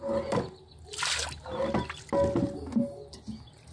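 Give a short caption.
Water sloshing and splashing as cast-iron pots are rinsed by hand, with a few sharp knocks of iron as a pot is tilted and turned upside down. Some knocks ring briefly.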